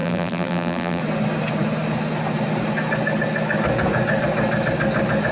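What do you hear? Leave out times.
Milling machine running with a boring head cutting a clearance scallop in a metal mounting foot, the quill hand-fed down.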